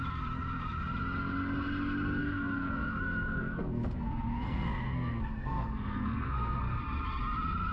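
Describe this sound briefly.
A BMW E46 drifting, heard from inside the cabin.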